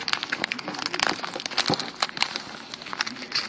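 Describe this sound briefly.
Packaging of a combat ration's accessory pack crinkling and rustling as it is handled and opened.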